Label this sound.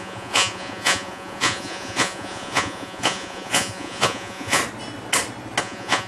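tapping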